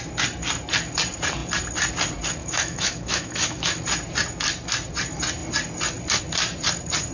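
Hand-twisted pepper grinder cracking peppercorns, its mill clicking in a steady rapid ratchet of about five clicks a second.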